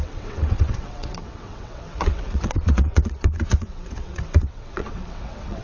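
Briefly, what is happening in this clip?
Computer keyboard keys clicking in several short runs of typing, each keystroke with a dull low thump.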